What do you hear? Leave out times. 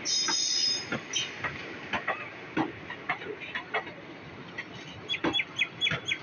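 Passenger train's coaches rolling past on the rails, the rolling noise fading away.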